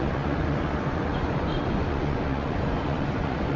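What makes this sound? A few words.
jet engine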